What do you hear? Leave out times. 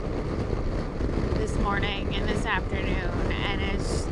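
Steady rush of wind and road noise from a 2021 Yamaha FJR1300 motorcycle at highway speed.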